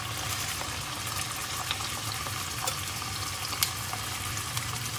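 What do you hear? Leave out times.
Soy-marinated pork slices sizzling steadily in hot cooking oil in a nonstick frying pan, with a few sharp ticks over the sizzle.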